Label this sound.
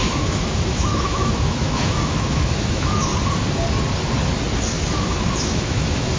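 bird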